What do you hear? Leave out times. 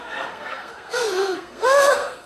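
Audience laughing and chuckling, many scattered voices at once.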